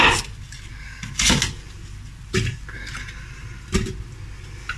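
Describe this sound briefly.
Kitchen knife cutting unpeeled green apples into chunks.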